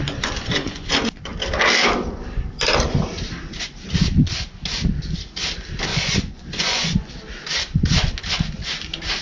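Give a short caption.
Hand tool scraping and picking grit out of a seam in the steel trommel drum, in short, irregular strokes.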